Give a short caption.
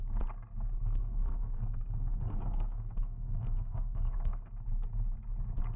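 Mountain bike riding over a dirt forest trail: a steady low rumble of tyres and wind on the microphone, broken by frequent clicks and rattles from the bike jolting over bumps.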